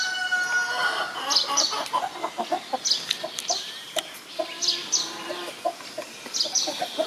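Flock of young Sundheimer chickens peeping and clucking: many short, high calls overlapping, with a few lower clucks among them.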